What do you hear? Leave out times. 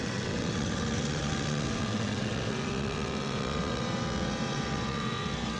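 Woodmaster 725 planer with a helical cutterhead running steadily while a black cherry slab feeds through and is planed flat.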